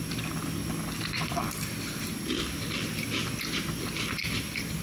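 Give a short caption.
A person chewing a crisp hojicha chocolate-chip cookie close to the microphone: faint, irregular crunches and small clicks.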